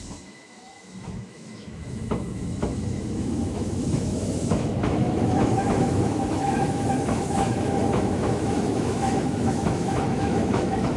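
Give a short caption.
Keihan electric trains running through a station: a dense rumble builds up.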